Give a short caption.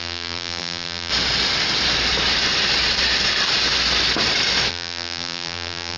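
Ground venison sizzling and frying in a skillet as it is stirred with a silicone spatula.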